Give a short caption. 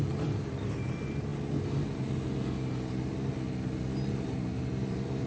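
Snowmobile engine running steadily while riding, its pitch nearly constant with slight wavers.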